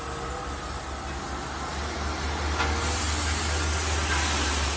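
Heavy-haul truck's diesel engine running with a steady low rumble, amid road noise, as it tows a low-loader trailer carrying a giant mining dump truck.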